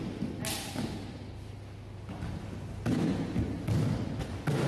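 Four sharp, loud thuds of bodies and feet hitting the floor during martial arts acrobatics and kicks: one at the start, one about half a second in, and two closer together later on. Each echoes briefly in a large hall.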